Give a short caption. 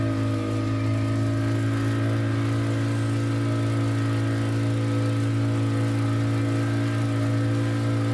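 40-horsepower outboard motor running with the boat under way, a loud steady engine tone.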